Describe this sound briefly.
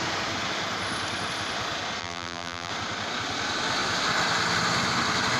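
Street traffic: an articulated Mercedes-Benz Citaro city bus driving past and away.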